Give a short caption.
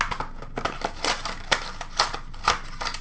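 Crinkling and tearing of trading-card box packaging being handled and opened.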